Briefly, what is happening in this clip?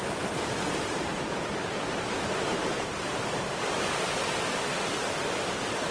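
Heavy ocean surf surging and breaking into a narrow rocky inlet, with seawater pouring back off the rock ledges in cascades; a continuous, steady wash of churning water.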